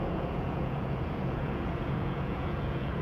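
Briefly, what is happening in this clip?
An engine running steadily with a low hum.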